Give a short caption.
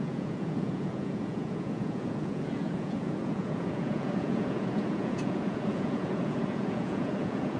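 Steady cabin roar of a Boeing 777-200 in cruise: engine and airflow noise heard from inside the passenger cabin, low and even throughout.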